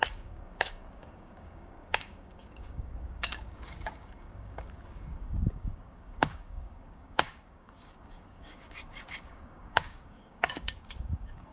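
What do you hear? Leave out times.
Hatchet with a hickory handle chopping thin wooden strips on a log chopping block, splitting kindling: a string of sharp chops and wood cracks at uneven spacing, now single, now several in quick succession.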